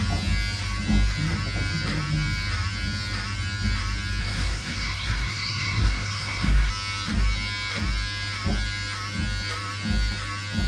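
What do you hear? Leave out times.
Corded electric hair clippers buzzing steadily as they cut a boy's hair, with occasional low bumps.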